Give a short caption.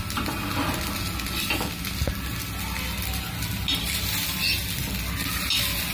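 Semolina-coated potato slices sizzling in oil on a flat tawa, with a steady hiss.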